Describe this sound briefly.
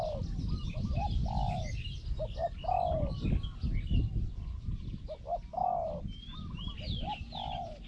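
Spotted doves cooing: short coo notes in little groups, repeated all through, with small birds chirping faintly in the background.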